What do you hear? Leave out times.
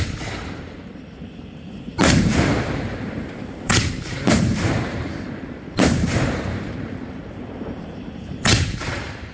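Seven-inch Diesel firework canister shells launching and bursting overhead: a dozen or more sharp bangs, each trailing off in a long echo.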